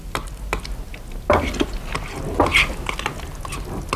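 Metal fork stirring chopped boiled egg in a thick creamy dressing in a glass bowl: irregular soft taps and clinks of the fork against the glass. The sharpest clink comes a little under one and a half seconds in.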